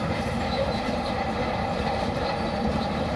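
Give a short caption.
Crawler bulldozer working, its steel tracks squealing and clanking steadily over the engine, with scattered knocks.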